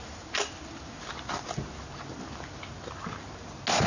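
A 37 mm launcher firing a fin-stabilized chalk round from an aluminium hull: one loud report about three and a half seconds in, dying away over about a second. A sharp click comes under half a second in.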